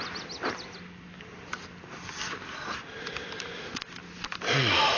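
Footsteps on dry dirt and gravel with light clicks and scrapes of a handheld camera being moved, under a faint rapid high chirping in the first second. A brief, louder rush of noise comes about five seconds in.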